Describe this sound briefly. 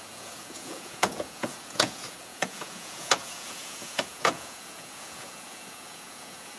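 Plastic pillar trim panel being pulled loose by hand.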